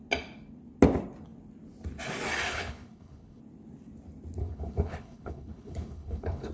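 A glass jar set down on a stone countertop with two sharp knocks, then a brief rustling rush, then a knife and fork scraping and clicking against a plate as pancakes are cut.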